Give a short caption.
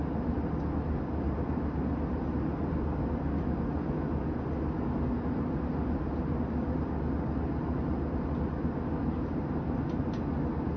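Steady cabin noise of an Airbus A320 in flight: an even, low rush of engines and airflow heard from a passenger seat, with a faint steady high tone above it.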